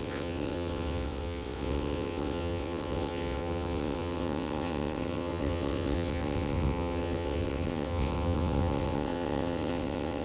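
A motor vehicle's engine running steadily at a near-constant speed, its pitch dipping slightly a few times.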